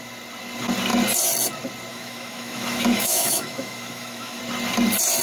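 Bandsaw blade sharpener grinding teeth with a CBN wheel: a short grinding rasp about every two seconds, three in all, as the cam feeds each tooth in turn to the wheel, over a faint steady motor hum. The teeth are being slowly reground, a little at a time, to reprofile them after a nail strike.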